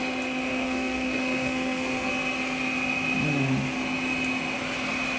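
Robot vacuum cleaner running as it cleans a hardwood floor: a steady motor hum with a high, even whine over a rush of suction.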